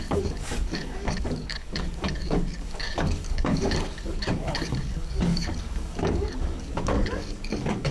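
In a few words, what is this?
footsteps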